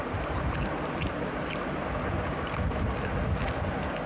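Eating by hand: fingers squeezing and mixing rice and curry on a steel plate, along with chewing, make small wet clicks several times a second. They sit over a steady low rumbling noise.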